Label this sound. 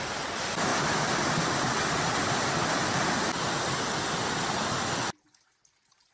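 waterfall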